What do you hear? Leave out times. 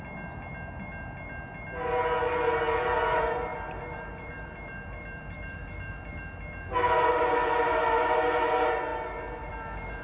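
Diesel locomotive air horn on an approaching CN track geometry train sounding the grade-crossing signal: long, long, short, long, over the steady ringing of a crossing signal bell. After the last blast the train passes close by with a rumble of wheels on rail and a slowly falling tone.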